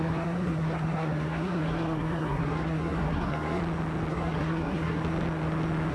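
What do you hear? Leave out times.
SimToo Dragonfly camera drone's motors and propellers, heard close from the drone's own onboard microphone: a loud, steady hum over a rushing noise.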